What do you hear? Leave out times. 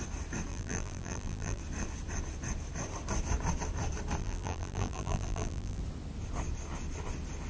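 A thin pointed tool scratching along the scalp and parting long hair, in runs of quick scratchy strokes with a few short pauses.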